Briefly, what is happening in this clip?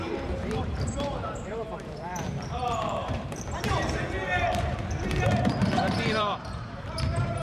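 Basketball game play on a hardwood gym court: the ball bouncing and short high squeaks among shouted calls, echoing in the hall.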